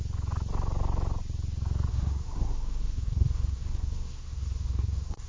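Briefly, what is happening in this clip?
Siamese cat purring steadily.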